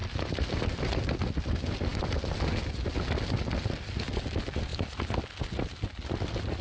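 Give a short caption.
Rain pattering on a tarp shelter's fabric in a dense, irregular spatter, with wind rumbling on the microphone.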